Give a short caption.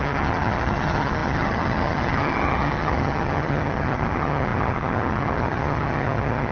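Steady outdoor din of a large crowd heard from a distance, with a few faint calls or shouts rising briefly above it.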